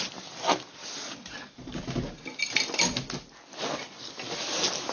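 Irregular footsteps, scrapes and knocks of someone moving through a cluttered room strewn with debris.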